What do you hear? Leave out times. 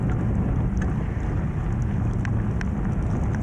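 Wind buffeting the microphone while cycling through a snowstorm: a loud, steady low rumble with many small sharp ticks scattered through it.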